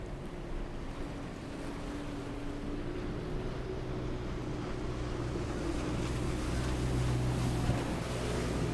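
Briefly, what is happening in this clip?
Rough inlet waves breaking and churning, with wind on the microphone and the drone of boat outboard motors.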